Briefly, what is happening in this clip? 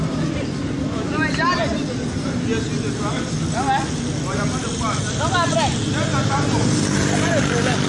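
Street traffic ambience: motor scooters running and passing along the road over a steady engine hum.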